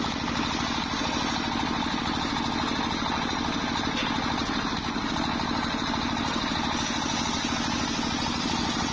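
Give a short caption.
Single-cylinder stationary diesel engine running steadily, belt-driving a homemade table circular saw that rips planks of waru wood lengthwise. The high cutting noise swells and fades as the boards are pushed through the blade.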